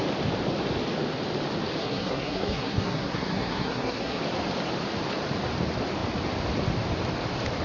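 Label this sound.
stream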